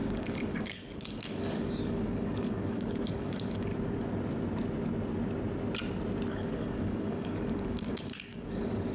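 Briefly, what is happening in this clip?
Cooked giant tiger prawns being cracked and peeled apart by hand close to the microphone: scattered sharp crackles and clicks of shell with wet squishing, over a steady low hum.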